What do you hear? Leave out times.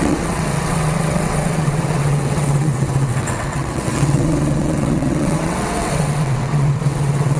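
Honda V45 Sabre's liquid-cooled 750 cc V4 engine running at low speed as the motorcycle is ridden slowly, its revs rising and falling a little.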